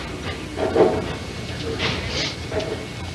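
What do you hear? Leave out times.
Bowling ball rolling down the lane with a steady low rumble.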